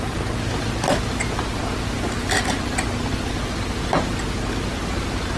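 Small carving knife making short tip cuts in a basswood figure: a few sharp snicks of the blade in the wood, two louder ones about a second in and again about four seconds in, with fainter ones between.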